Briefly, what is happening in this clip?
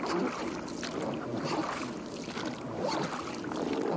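Small boat being rowed slowly through the water.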